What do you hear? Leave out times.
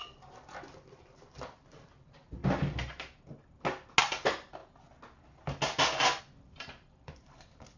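Plastic shrink wrap crinkling and tearing as a sealed hockey card box and its metal tin are unwrapped and handled, in irregular crackly bursts and clicks.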